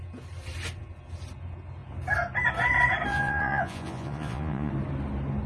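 A rooster crowing once, about two and a half seconds in, ending on a long held note. Short scrapes of a trowel working cement mortar come before it.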